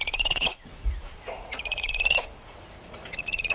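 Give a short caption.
Spider monkey calls.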